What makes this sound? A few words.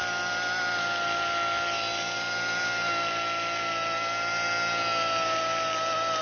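die grinder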